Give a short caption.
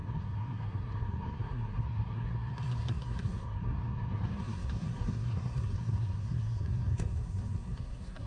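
Steady low rumble of wind buffeting the microphone and road noise while riding a bicycle.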